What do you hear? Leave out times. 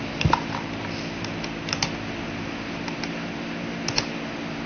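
Computer mouse clicking a few times, mostly in quick pairs, over a faint steady hum of room tone.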